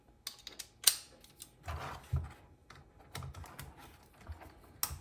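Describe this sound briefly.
Irregular small clicks and taps of a small screwdriver working in the plastic body of a 1/18-scale RC truck and of parts being handled on a metal workbench, as the front grille screws are undone.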